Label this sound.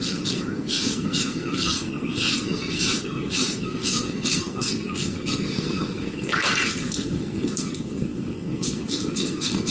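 safety razor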